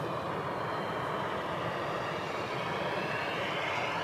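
Radio-control FMS 1400mm P-40B warbird flying overhead, its onboard sound system playing a simulated piston-engine sound over the electric motor and propeller. The pitch rises and the sound grows loudest near the end as the plane passes close.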